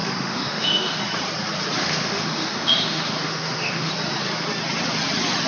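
Steady outdoor background of hiss and a low hum, with a few brief high chirps about a half, two and a half and three and a half seconds in.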